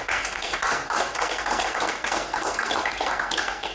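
Small audience applauding, dense irregular hand claps that die away near the end, with one last single clap.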